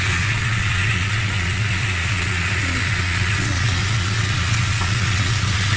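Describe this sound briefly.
Chicken, onion, mushrooms and garlic sizzling steadily in oil in a non-stick frying pan.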